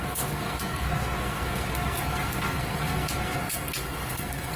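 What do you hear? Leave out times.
An egg frying in hot oil in a small nonstick pan on a gas hob: a steady sizzle with occasional sharp pops of spitting oil, over a steady low hum.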